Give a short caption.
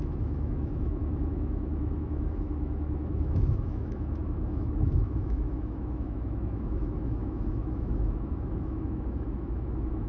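Steady low rumble of a car driving on a city road, engine and tyre noise together, a little louder in the last part.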